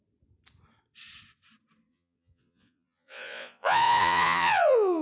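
A quick sharp breath in, then a man's loud scream straight into the phone, held at one high pitch for about a second before sliding down in pitch as it dies away. It is a deliberate all-out scream that reads 122.7 on a phone decibel meter.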